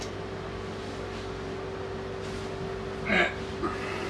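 A man's short surprised vocal sound, like a gasp, about three seconds in, followed by a smaller one, over a steady low hum.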